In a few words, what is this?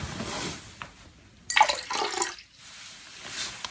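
water pouring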